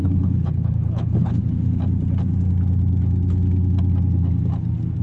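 Fishing boat's engine running steadily in a low hum, its note shifting slightly twice, with a few scattered clicks and knocks.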